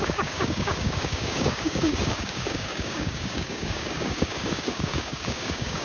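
Sledge sliding at speed over packed snow, a steady rough hiss and rumble of the runners with small bumps, and wind buffeting the microphone.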